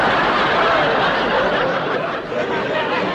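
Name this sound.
audience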